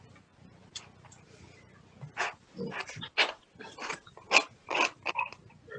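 A piece of plastic credit card scraped across damp watercolour paper, lifting paint out of the wash to shape stones: a run of short, quick scraping strokes starting about two seconds in, over a faint low hum.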